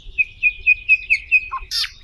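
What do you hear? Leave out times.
Nightingale singing: a run of varied phrases of rapid clicking trills, clear whistled notes and harsh buzzing rattles, with short pauses between phrases.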